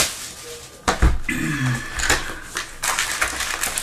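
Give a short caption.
Cardboard hobby boxes and foil-wrapped trading-card packs handled on a tabletop: an irregular run of sharp knocks, taps and clicks with some rustling as a box is tipped and its packs slide out and are stacked.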